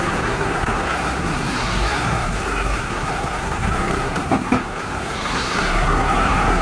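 Dacia Duster SUV driving slowly while towing a small loaded box trailer, its engine running steadily. Two short knocks come about two-thirds of the way through.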